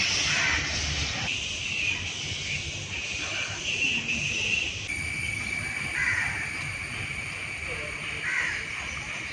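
Woodland outdoor ambience: a steady high-pitched hiss with a few short bird calls. The background changes abruptly about a second in and again about four and a half seconds in, where a thin steady high tone joins it.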